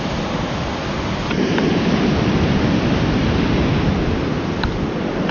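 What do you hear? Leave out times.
Ocean surf breaking and washing over a sandy, rocky beach: a steady rush of noise.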